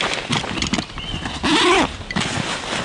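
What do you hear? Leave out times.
Nylon backpack and its pack cover rustling and scraping as they are handled.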